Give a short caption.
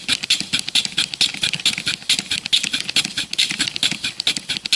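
Gear teeth being cut on a lathe, broaching-style.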